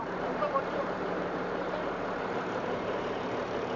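Large truck's diesel engine idling steadily, a constant low running sound.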